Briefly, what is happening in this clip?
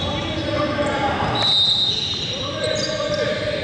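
Basketball being dribbled and passed on a hardwood gym floor, with short high sneaker squeaks as players cut and stop, all echoing in a large hall.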